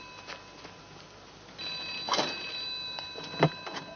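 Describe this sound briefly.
Telephone ringing in a red public telephone kiosk.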